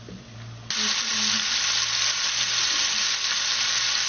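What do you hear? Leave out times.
A low hum.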